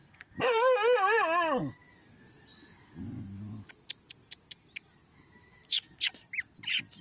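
A dog whining: one long wavering cry, about a second long, that drops in pitch as it ends.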